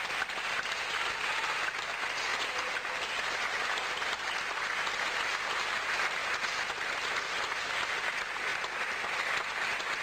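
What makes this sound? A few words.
applause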